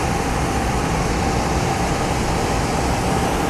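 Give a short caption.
Three-phase electric centrifugal blower fan of a mini 2-ton rice dryer running steadily during drying: a constant low hum and air rush with a steady whine.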